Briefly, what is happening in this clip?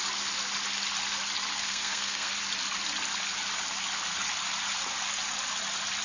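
Scrap-metal sculptured fountain running: water streaming off the edges of its corrugated metal roof and splashing into the water of its round basin, a steady, even patter. A steady low hum sits underneath.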